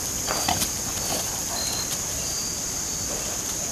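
Steady high-pitched chorus of insects, with a few brief faint scuffling sounds and a sharp knock about half a second in.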